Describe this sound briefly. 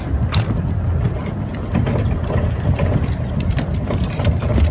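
Footsteps on a dock gangway ramp: a person's steps knocking on the boards and a Queensland Heeler's claws clicking, with a steady low rumble underneath.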